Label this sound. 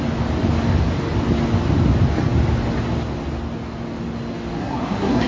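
street ambience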